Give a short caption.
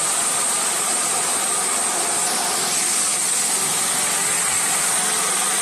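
Small single-cylinder lawnmower engine mounted on an outboard motor leg, running steadily and very loud, with its propeller churning water in a test barrel.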